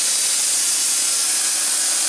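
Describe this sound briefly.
Wood-Mizer LT15 portable band sawmill running, its blade cutting lengthwise through a maple log: a steady loud hiss of the blade in the wood over the hum of the mill's engine.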